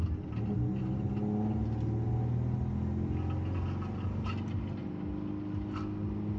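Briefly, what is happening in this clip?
1990 Mazda B2200 pickup's four-cylinder engine running as the truck drives, heard from inside the cab; its pitch rises and falls as it speeds up and eases off.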